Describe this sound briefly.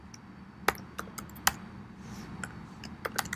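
Computer keyboard being typed on.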